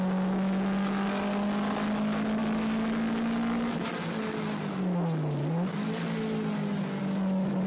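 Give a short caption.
Mazda MX-5's four-cylinder engine running hard under racing load, heard from inside the cabin.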